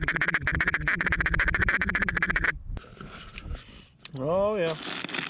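Dux duck call blown by mouth in a fast, even run of short quacking notes that stops abruptly about two and a half seconds in.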